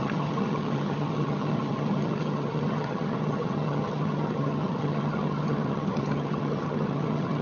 Ames, IA, USA - CyRide on campus